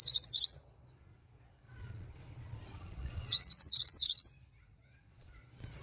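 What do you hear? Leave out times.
Scarlet minivet (mantenan) calling.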